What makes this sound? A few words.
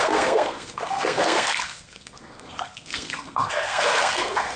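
water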